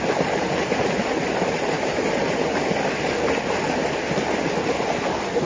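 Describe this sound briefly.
Water rushing steadily through a narrow concrete-lined irrigation channel, a continuous even rush.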